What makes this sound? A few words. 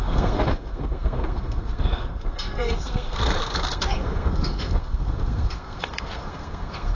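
wind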